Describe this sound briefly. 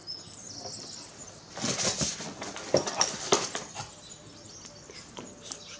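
Handling noise of microphone-kit parts and packaging: scattered clicks and knocks.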